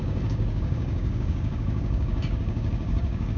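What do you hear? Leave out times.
An engine running steadily in the background as a low rumble.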